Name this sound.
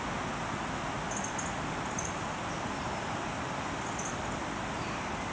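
bird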